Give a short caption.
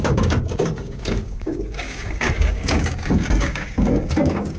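Irregular knocks and clatter on a fishing boat's metal deck.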